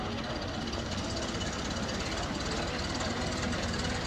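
Hot rod engine in a Ford Model A coupe running with a rapid, even exhaust pulse as the car pulls away and passes close by, growing a little louder in the second half.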